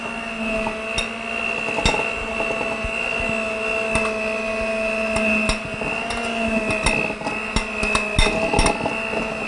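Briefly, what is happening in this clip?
Handheld electric mixer running steadily with a constant whine as its beaters work a thick cake batter in a stainless steel bowl.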